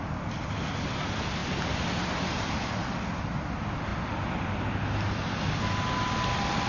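Low, steady engine drone of a Caledonian MacBrayne car ferry manoeuvring off the pier, heard across open water under a steady hiss of wind on the microphone. Two short, steady whistle-like tones sound near the end.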